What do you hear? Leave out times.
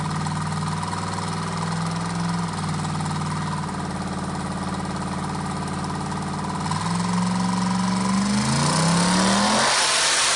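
Twin-turbocharged 408 cubic-inch LS3 V8 running on a chassis dyno, holding steady speeds with a few sudden changes in pitch.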